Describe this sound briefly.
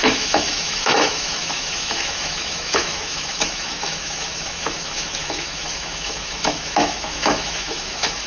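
Pav bhaji sizzling in a hot flat pan while a metal potato masher mashes and scrapes through it, with scattered knocks of the masher against the pan.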